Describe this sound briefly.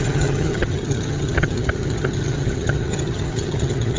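Police motorcycle running slowly just ahead with a steady engine tone. Under it are low rumble and scattered small clicks from a bicycle rolling over cobblestones.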